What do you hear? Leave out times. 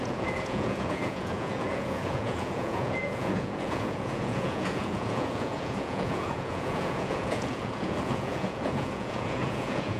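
Interior running sound of a JR Kyushu 415 series 500 subseries electric multiple unit travelling at a steady speed: wheel-and-rail noise under the car with a steady hum of even pitch from the running gear.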